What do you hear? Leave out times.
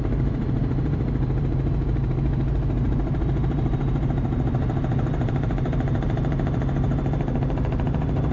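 Helicopter engine and rotor drone heard inside the cabin in level flight: a steady, loud low hum that holds an even pitch.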